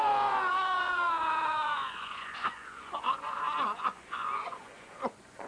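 A man screaming in pain as a dental probe is worked into a decayed tooth: one long cry that breaks out suddenly and sinks slowly over about two seconds, followed by shorter, quieter moans.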